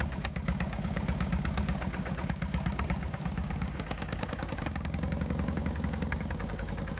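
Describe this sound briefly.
Air-cooled inline two-cylinder Wisconsin THD 18 hp engine in a Sears GT/18 garden tractor, running steadily through upright open exhaust stacks.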